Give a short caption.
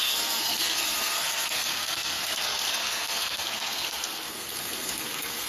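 N gauge model freight train running on the layout track: a steady, faint rushing whir of its small motor and wheels on the rails.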